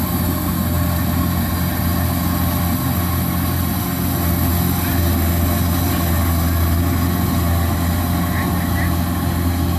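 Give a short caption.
Kubota DC-93 combine harvester's diesel engine running steadily under load while cutting rice, a low even hum.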